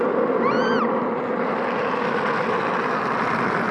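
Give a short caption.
Hard wheels of a low ride-on cart rolling fast down an asphalt street: a loud, steady rolling rumble.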